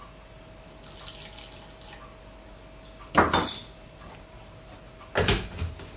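Lemon juice poured from a small glass jar into the plastic bowl of a hand-blender chopper, a faint trickle. About three and a half seconds in, the glass jar is set down on a wooden cutting board with a couple of sharp clunks, and near the end the blender's motor head is clicked onto the chopper bowl.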